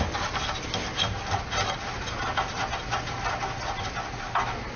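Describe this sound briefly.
Screwdriver working at stubborn screws on an old outboard motor's carburetor: faint scraping and rubbing of metal on metal, with a few short clicks.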